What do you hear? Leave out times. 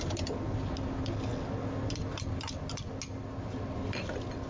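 Kitchen clatter: scattered sharp clicks and knocks of utensils and dishes over a steady low hum.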